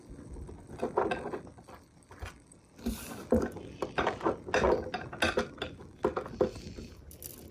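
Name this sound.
furniture assembly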